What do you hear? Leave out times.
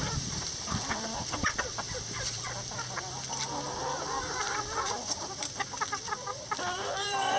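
Backyard hens clucking and calling as they crowd a hanging purple cabbage.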